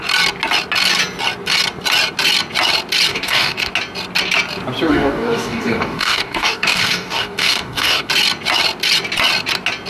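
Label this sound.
hand tool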